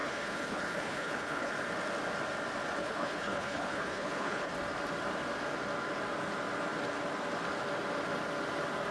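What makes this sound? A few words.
machine hum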